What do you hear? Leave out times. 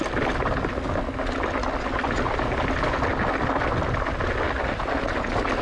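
Mountain bike rolling fast downhill over a loose, rocky dirt trail: a steady rush of wind on the action-camera microphone with tyre crunch and small knocks and rattles from the bike over rocks.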